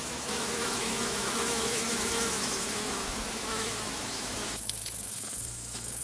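A flying insect buzzing with a wavering pitch for about five seconds. Then the sound changes abruptly to a loud, very high, steady insect trill with a brief break.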